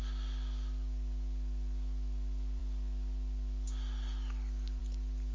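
Steady low electrical mains hum on the microphone recording, unchanging throughout. Two faint breaths are heard, one just after the start and one about three and a half seconds in.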